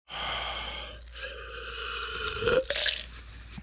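A man's long, drawn-out burp in two stretches, after a drink from a glass. A couple of short clicks follow near the end.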